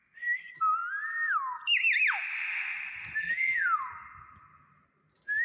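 Hill myna whistling a string of loud gliding calls: a short note, a note that rises then falls, a harsher wavering call about one and a half seconds in, then falling whistles.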